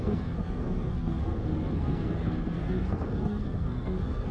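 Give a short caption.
Wind rushing over the microphone of a handlebar-mounted camera on a road bike at riding speed: a loud, steady low rumble with no breaks.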